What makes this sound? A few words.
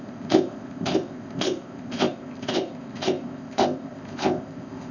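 knife chopping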